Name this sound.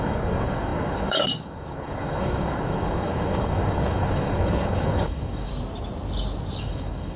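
pot lid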